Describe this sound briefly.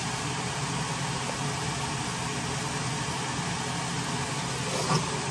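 Steady low mechanical hum with hiss, typical of room air handling or fans.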